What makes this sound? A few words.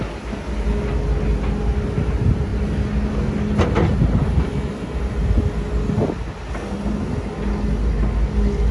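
excavator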